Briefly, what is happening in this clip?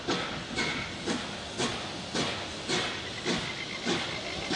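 Steam locomotive 3801, a NSW C38 class Pacific, chuffing as it approaches slowly.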